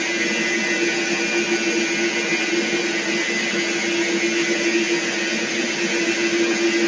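Metal lathe running with its spindle turning steadily while an insert turning tool takes a cut along a tapered metal part, a steady hum with a constant tone over even machine noise.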